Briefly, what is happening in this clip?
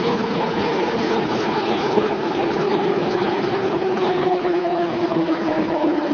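Metro train's electric traction motors whining as the train slows, the whine falling steadily in pitch.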